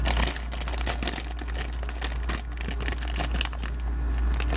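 Plastic blind bag crinkling and crackling as fingers handle it and pull it open, a dense run of sharp crackles.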